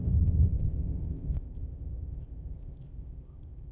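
Car moving along a road, heard as a steady low rumble of road and wind noise, with a single sharp click about one and a half seconds in.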